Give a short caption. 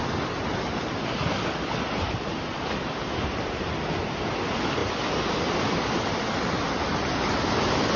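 Waves of the flooded Yangtze River washing against the bank, mixed with wind buffeting the microphone: a steady rushing noise.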